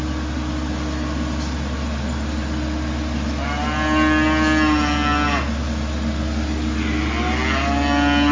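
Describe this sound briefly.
FMWorld rice combine harvester's diesel engine running steadily at a low drone while the machine creeps along.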